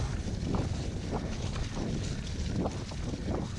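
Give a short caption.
Cross-country mountain bike ridden fast over leaf-covered dirt singletrack: a constant rumble of wind buffeting the action-camera microphone and tyres rolling, with frequent short knocks and rattles as the bike takes bumps.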